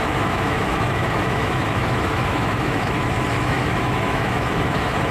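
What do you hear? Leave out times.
Four turboprop engines of a P-3C Orion running steadily on the ground: a continuous low drone with a steady high whine over it.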